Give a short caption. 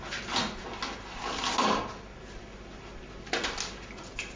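A dog fetching the mail at the front door: scattered clicks, knocks and rattling as it moves over the tiled floor and handles the post.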